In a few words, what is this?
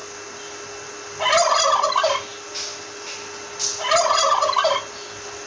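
turkey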